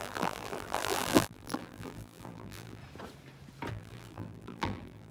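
Water splashing and churning from a swimmer's kicking feet, cutting off abruptly about one and a half seconds in. After that come a few light, scattered knocks.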